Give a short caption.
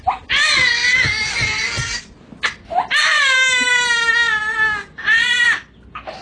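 Infant crying hard in a long run of wails, many of them falling in pitch, with short breaks between cries.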